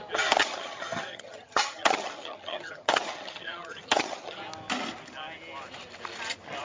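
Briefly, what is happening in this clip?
Gunfire from a competitor shooting a practical 3-gun stage: sharp shots fired in quick strings and pairs, spread through the whole run, with short pauses between strings.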